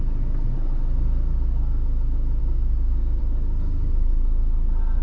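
A motorhome's engine idling steadily, heard from inside the cab, its sound sitting low and even.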